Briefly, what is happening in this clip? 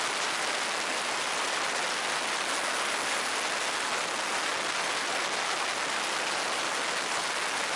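X'Air microlight's engine and propeller running steadily at high power on a static run-up, heard as a loud, even rush of noise with no change in pitch. After the propeller pitch adjustment it reaches only about 5900 rpm, not enough power.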